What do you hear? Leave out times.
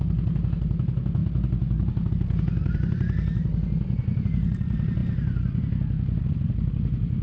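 CFMoto 850 XC ATV's V-twin engine revving up and down under load as it climbs a steep forest trail, with the machine clattering over rough ground.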